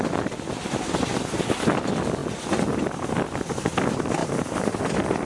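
Wind buffeting the microphone held out of the window of a moving narrow-gauge steam train, over the steady rumble of the carriages running along the track.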